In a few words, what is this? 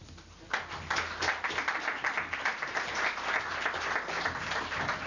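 applause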